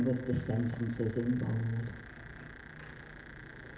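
A person's voice speaking briefly, with words the recogniser did not catch. It falls quiet about halfway through, leaving low room tone with a faint steady hum.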